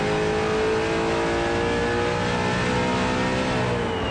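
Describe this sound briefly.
Supercharged 2012 Ford Mustang Boss 302 with an Aluminator crate V8 and a ProCharger P1X centrifugal supercharger, run on a chassis dyno.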